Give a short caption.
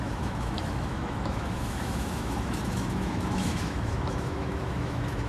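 A TTC CLRV streetcar rolling slowly around the loop and past the platform: a steady low rumble of steel wheels on rail and running gear, with a faint hum.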